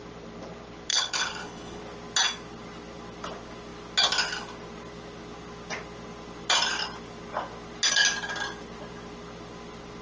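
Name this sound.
utensil on pan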